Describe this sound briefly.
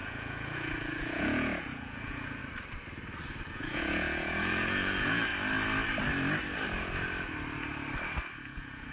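Honda dirt bike engine under way on a dirt trail, its pitch rising and falling over and over as the throttle is opened and rolled off.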